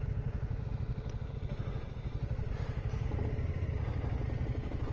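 Royal Enfield Classic 350's single-cylinder engine running steadily at low speed as the bike rolls slowly along.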